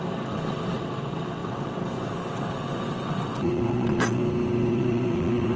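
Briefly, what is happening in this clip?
Machine-shop power tools heard in turn: a metal lathe running.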